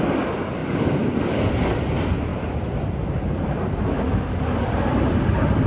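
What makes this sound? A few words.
jet aircraft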